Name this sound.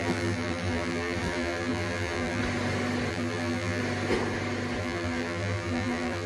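engine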